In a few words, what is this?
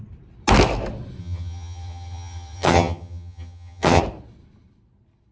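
pistol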